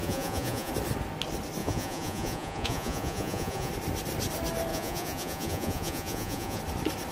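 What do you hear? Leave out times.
Coloured pencil shading on paper: a quiet, continuous scratching of pencil strokes.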